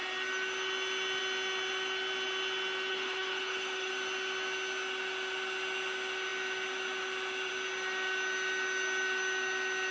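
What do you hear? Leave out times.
Electric air pump of a Contour Power Bed (Mattress Genie) inflatable bed wedge running steadily and loudly, inflating the wedge under a heavy mattress.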